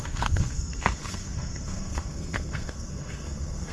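Footsteps on gravel: a scatter of light crunches and clicks over a low, steady rumble.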